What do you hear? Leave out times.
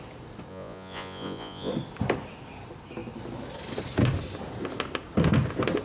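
Plastic clicks, knocks and snaps as the plastic inner door module panel of a Range Rover Evoque front door is worked loose by hand.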